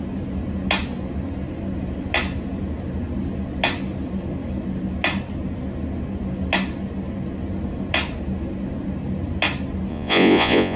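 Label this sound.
metronome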